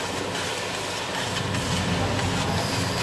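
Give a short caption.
130-watt CO2 laser cutter at work cutting leather.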